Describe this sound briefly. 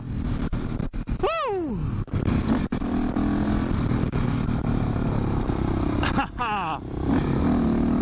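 KTM 450 supermoto's single-cylinder four-stroke engine running under way, with wind rushing past a helmet-mounted microphone.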